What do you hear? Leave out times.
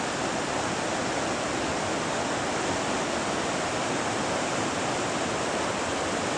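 Rushing water of a mountain waterfall and rocky stream: a steady, unbroken rush that stays loud and even throughout.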